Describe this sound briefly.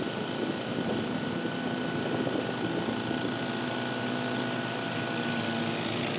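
Petrol engine of a commercial walk-behind lawn mower running steadily while its blades mulch fallen leaves.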